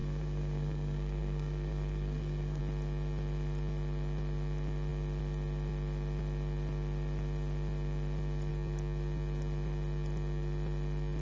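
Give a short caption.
Steady, loud electrical mains hum, a low buzzing drone that does not change, picked up on the nest camera's audio line, with faint crackles of static above it.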